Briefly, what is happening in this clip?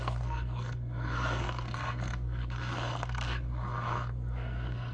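A plastic spoon pressing and scraping through dry, crumbly powder in a plastic bowl.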